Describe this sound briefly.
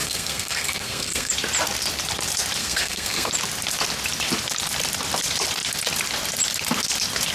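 Water drops falling onto wet stone and shallow puddles: a dense, irregular patter of small drips that keeps going throughout.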